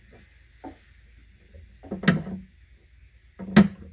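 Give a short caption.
Metal clicks and clunks of a combination wrench working the nut that fastens a Sherline mill column, with small parts set down on the bench.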